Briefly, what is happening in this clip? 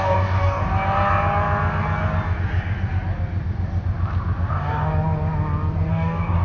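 Volkswagen Golf hatchback driven hard through a cone slalom, its engine running at high revs with a fast low pulse.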